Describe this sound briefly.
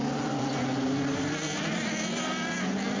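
Several autocross race cars' engines running at high revs as the pack passes close on a dirt track, their engine notes overlapping and rising and falling in pitch.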